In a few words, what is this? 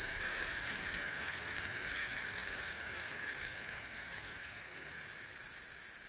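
cricket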